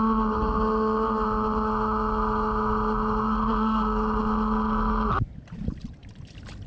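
Electric RC speedboat's motor whining at a steady pitch, with water hissing and splashing against the hull, as heard from a camera mounted on the boat. The boat is running below full speed, which the owner puts down to battery and speed-controller problems. About five and a half seconds in, the whine cuts off suddenly, leaving only faint rustling and knocks.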